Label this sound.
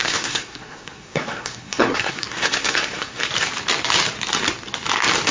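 plastic bag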